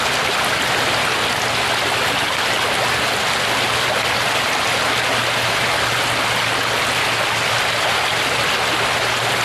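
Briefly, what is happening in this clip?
Shallow stream flowing over a rocky riffle, a steady, unbroken rush of running water.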